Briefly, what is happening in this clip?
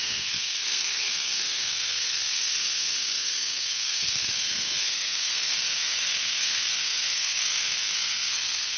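Compressed-air gravity-feed spray gun hissing steadily as it sprays paint.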